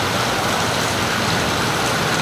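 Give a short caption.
Steady rain falling on a marina at night: an even, unbroken hiss, with a faint steady low hum underneath.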